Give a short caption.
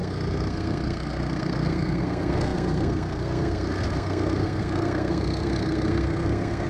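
Honda CD70 motorcycle's small single-cylinder four-stroke engine pulling under load up a long climb.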